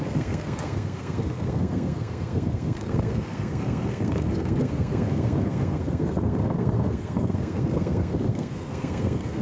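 Wind buffeting the microphone of a moving motorcycle, a loud, uneven low rushing, with the motorcycle running underneath.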